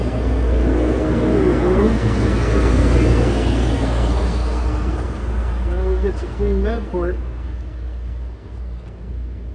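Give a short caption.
A ratchet wrench clicking in quick bursts while he works on fasteners in the engine bay.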